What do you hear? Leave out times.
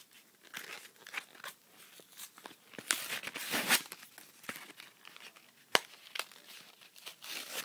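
Foil wrapper of a Yu-Gi-Oh booster pack being torn open and crinkled by hand, in irregular bursts of crinkling with a few sharp snaps.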